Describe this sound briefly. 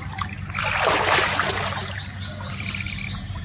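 Water sloshing and splashing as capybaras swim in a shallow pool.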